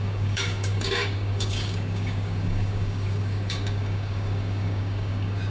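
A perforated steel ladle clinking against a steel kadai and colander as deep-fried murukku are lifted out of the oil: about five scattered sharp clinks over a steady low hum. There is little frying sizzle left, the sign that the murukku are cooked through.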